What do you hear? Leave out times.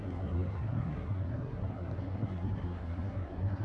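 Low, steady rumbling drone from a large Cape-size bulk ore carrier under way close by, with a low hum holding a constant pitch beneath a broad rush of noise.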